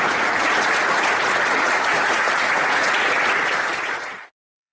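A hall audience applauding steadily, a dense patter of many hands clapping, which fades and breaks off into silence about four and a half seconds in.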